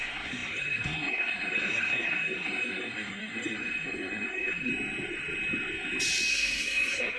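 GKS-14 bag heat-sealing machine running, a steady rushing noise with a constant high whine. A short burst of hiss comes near the end.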